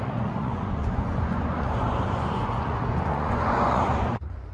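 Steady outdoor noise, a low rumble with hiss, like wind and traffic around an open lot, that cuts off abruptly about four seconds in. A single sharp knock follows near the end.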